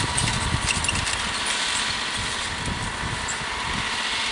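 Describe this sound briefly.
John Deere 6155R tractor's six-cylinder diesel engine running steadily under the load of pulling a four-furrow reversible mouldboard plough and furrow press through pasture. It passes close.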